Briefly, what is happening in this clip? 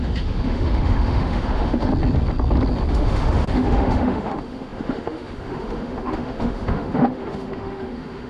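Mountain bike rolling down a steep dirt forest trail: tyres running over dirt, leaves and roots, with the bike clattering over bumps and a low rumble underneath.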